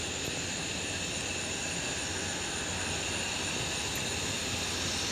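Airbus A320 jet engines running with a steady, even hum-and-hiss on the runway ahead of take-off.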